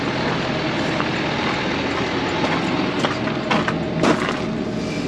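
A John Deere tractor's engine running steadily, with a few sharp metallic clacks in the second half.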